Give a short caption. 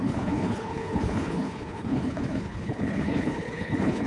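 Electric passenger train passing close by at speed.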